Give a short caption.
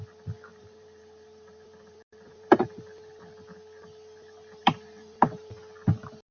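Steady electrical hum holding one pitch, with irregular short clicks and knocks from a computer mouse and keyboard being worked, about a dozen of them and none evenly spaced.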